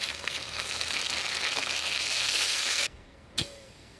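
Ginger-garlic paste sizzling and crackling as it hits hot mustard oil and fried onions in a kadai. It grows louder, then cuts off suddenly about three seconds in, and a single sharp knock follows half a second later.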